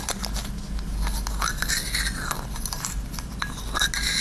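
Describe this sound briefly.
Close-miked ASMR scratching and tapping on an object held at the microphone.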